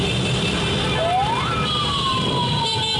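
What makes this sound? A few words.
siren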